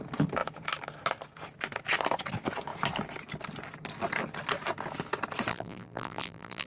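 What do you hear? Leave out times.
Product packaging being opened and unpacked by hand: crinkling and rustling in irregular bursts.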